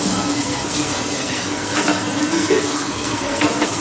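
Spiced onion-tomato masala sizzling gently in a nonstick kadai as it is stirred and fried with a silicone spatula, with soft knocks of the spatula against the pan about two seconds in and again near the end. A faint steady hum runs underneath.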